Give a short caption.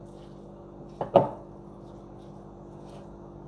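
Vegetable salad being tossed with a wooden spoon in a glass bowl.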